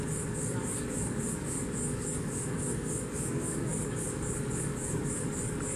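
Insects chirping in a steady, high-pitched pulse, about four chirps a second, over a low, steady rumble.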